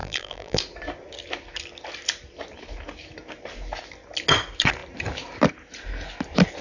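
Close-miked eating sounds of people eating rice and curry by hand: chewing and lip smacks, with a few louder sharp smacks in the second half.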